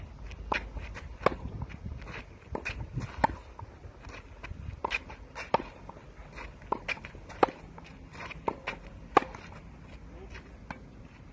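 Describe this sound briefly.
Tennis rally on a clay court: a series of sharp pops as the ball is struck by racket strings and bounces on the court, with the players' footsteps on the clay.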